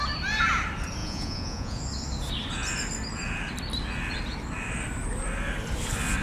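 Crows cawing: a few calls about half a second in, then a series of evenly spaced caws from about two and a half seconds in. A low steady rumble runs underneath.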